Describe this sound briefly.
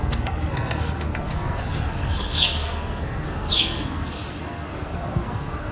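Birds chirping.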